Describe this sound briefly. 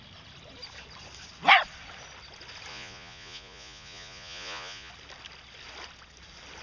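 Shetland sheepdog barking.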